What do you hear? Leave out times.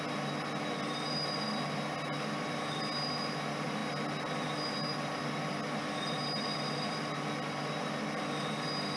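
Colchester lathe running steadily while turning a thin stainless steel sheet held by a pressure turning tool.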